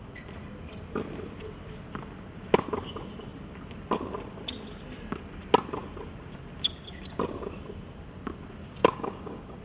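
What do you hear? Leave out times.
Tennis rally.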